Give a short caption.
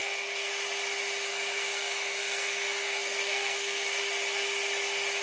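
CNC router spindle running at a steady high-pitched whine as its bit carves a floral relief into a wooden panel, with an even hiss of cutting.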